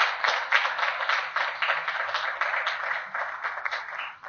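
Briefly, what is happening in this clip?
Audience applauding steadily.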